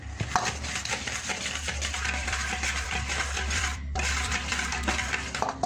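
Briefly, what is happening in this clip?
Wire whisk beating margarine in a stainless steel bowl, the wires scraping and clinking rapidly against the metal, creaming the fat, with a few brief pauses.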